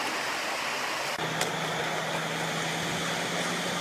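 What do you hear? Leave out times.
Steady rushing of a flowing river.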